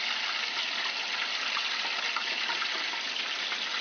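Hot oil and butter sizzling in a cast-iron skillet: a steady hiss with small scattered crackles.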